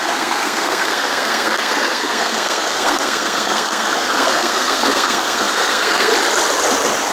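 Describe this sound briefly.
Small woodland stream rushing and rippling steadily over a low line of stones.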